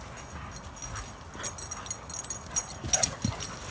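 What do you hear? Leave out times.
Dogs playing and running: scattered sharp clicks and light thuds.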